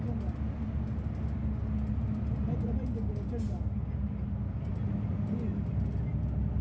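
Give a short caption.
Cabin noise of a city bus in motion: a steady engine and drivetrain drone whose pitch steps up and down a few times as it speeds up and slows.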